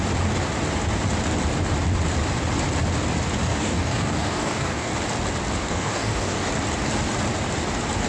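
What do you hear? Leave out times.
Steady rain hissing.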